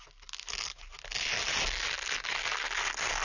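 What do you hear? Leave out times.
Round hook-and-loop (Velcro) patches being peeled one after another off a Velcro-covered board.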